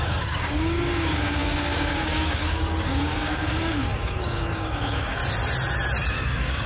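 Huina 1593 RC excavator's small electric motors whining as the boom and bucket move, the whine starting and stopping and stepping up and down in pitch several times, over a steady rushing background.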